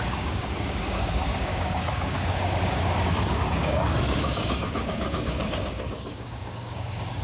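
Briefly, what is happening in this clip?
Freight train of autorack cars rolling past at close range, with a steady rumble and clatter of wheels on the rails.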